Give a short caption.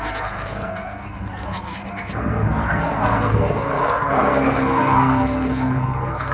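Sandpaper rubbed quickly back and forth over the cylinder block of a grass-cutter engine to clean it, a run of scratchy strokes broken by a few short pauses.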